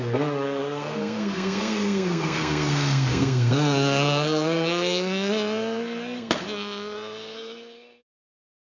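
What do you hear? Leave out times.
Peugeot 106 rally car engine at full throttle, revving high and dropping in pitch again and again as the driver shifts gears and lifts for corners, on two passes.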